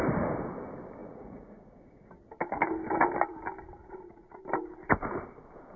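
The fading tail of a firecracker bang, then a run of sharp wooden clicks and knocks as the slats of a small wooden tower fall and clatter onto brick pavers, with the loudest knocks about two and a half and four and a half seconds in.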